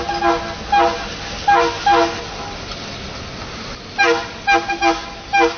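Locomotive air horn sounding a rapid string of short toots, about six in a first burst and, after a pause of a couple of seconds, about six more, over the steady low rumble of the EMD GP38-2 diesel and its train rolling past.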